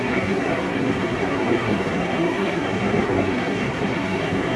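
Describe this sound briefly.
Old electric-motor-driven rotary clamp carrier for gluing wooden boards, turning its clamp beds.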